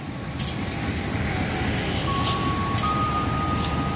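Low rumble of an approaching GE U18C (CC 201) diesel-electric locomotive, growing a little louder over the first second or so. A thin steady tone comes in about two seconds in and steps up in pitch a second later, with a few faint sharp ticks.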